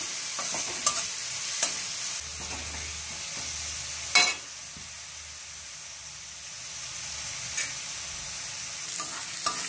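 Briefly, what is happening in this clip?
Grated onions sizzling in hot oil in a metal kadhai, stirred with a metal spatula that scrapes and clicks against the pan.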